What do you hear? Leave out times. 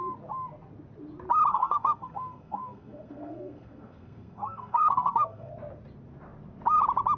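Zebra dove (perkutut) cooing.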